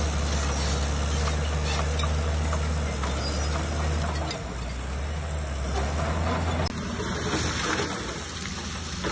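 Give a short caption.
Bulldozer's heavy diesel engine running under load, a deep steady drone.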